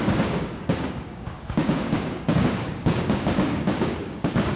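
Aerial firework shells bursting in a rapid, steady barrage: loud bangs, about two or three a second, each trailing off in a reverberant tail.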